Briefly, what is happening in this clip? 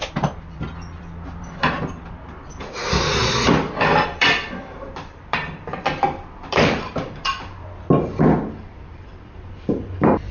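Pieces of ceramic tile being handled and set down on a table.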